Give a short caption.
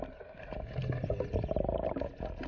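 Underwater sound picked up by a diver's camera: gurgling water and bubbles with wavering, gliding tones and scattered sharp clicks and knocks.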